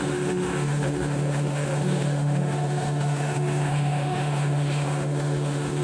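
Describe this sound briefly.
A stream of water splashing and gushing into a plastic tub of molasses, churning up foam while a hand stirs the mix, over a steady machine hum.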